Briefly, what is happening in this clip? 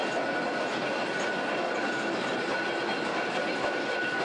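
Belt-driven wood chipper with an electric motor running without load: a steady mechanical drone with a thin constant whine.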